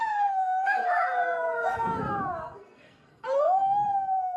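Puppy howling: two long drawn-out howls, each sliding slowly down in pitch. The first lasts about two and a half seconds, and the second starts about three seconds in.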